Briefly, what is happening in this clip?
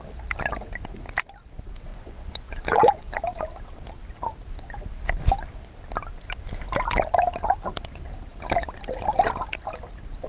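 Water sloshing and gurgling against a camera held at and just under the surface, with irregular clicks and knocks and a few louder splashy surges.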